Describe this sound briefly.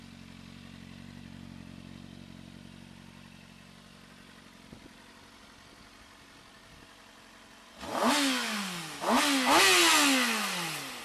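2007 Kawasaki ZX-6R's inline-four engine idling steadily and revved by the throttle.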